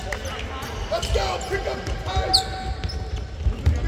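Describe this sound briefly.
Basketballs bouncing on a hardwood court during a team practice drill, with shouted voices and echo from the large arena.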